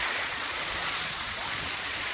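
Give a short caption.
Steady hiss of skis sliding over snow.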